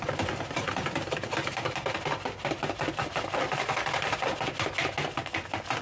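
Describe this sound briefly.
Wire whisk beating a runny egg-and-flour batter in a plastic bowl.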